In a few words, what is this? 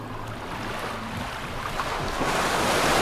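ocean waves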